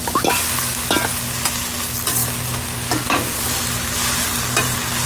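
Diced ridge gourd and drumstick pieces sizzling in a stainless steel pan as the gourd is tipped in and stirred with a metal spatula, with sharp metal clinks and scrapes against the pan every second or so.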